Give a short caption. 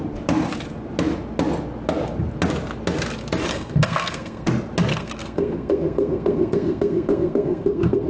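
Dead-blow hammer striking and breaking up ice frozen in the bottom of a freezer compartment.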